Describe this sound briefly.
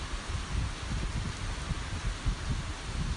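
Heavy downpour.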